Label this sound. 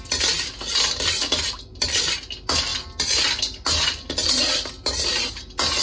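ladle in wok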